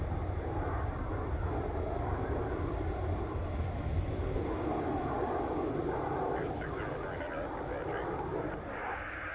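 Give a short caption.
XCOR rocket engine of the Rocket Racer firing through takeoff and climb-out: a loud, steady, deep roar with hiss.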